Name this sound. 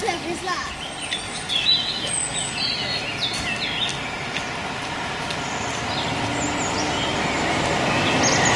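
steam locomotive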